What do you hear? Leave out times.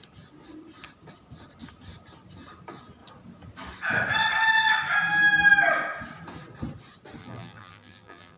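A crayon rubbed quickly back and forth over paper, a rapid run of faint scratchy strokes.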